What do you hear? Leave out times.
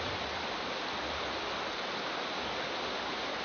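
Steady rush of a fast, shallow creek tumbling over rocks through whitewater riffles.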